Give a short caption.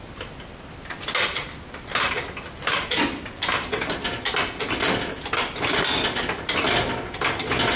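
A floor jack being handled and set under the front of a garden tractor.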